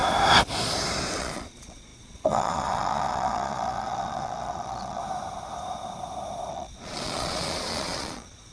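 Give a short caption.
A man's heavy, forceful breathing.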